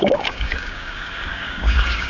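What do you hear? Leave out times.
Seawater sloshing and gurgling around a GoPro camera as it dips under the surface and comes back up.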